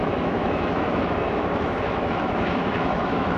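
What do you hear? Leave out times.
A Sikorsky UH-60 Black Hawk and a Bell UH-1 Huey helicopter flying by together: steady rotor and turbine noise, loud and unbroken throughout.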